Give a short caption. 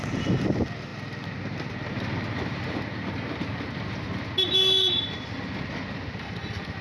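Steady running and road noise of a moving auto-rickshaw, heard from inside.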